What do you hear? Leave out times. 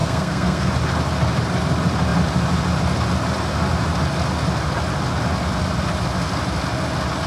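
Self-propelled wood chipper at work, chipping logs fed in by its crane and blowing the chips into a tractor-drawn wagon: a steady, loud mechanical din of engine and chipping with small surges, with the tractor's engine running alongside.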